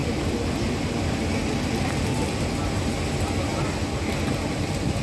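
Class M6 diesel locomotive idling with a steady low rumble while the express stands at the platform, with faint voices underneath.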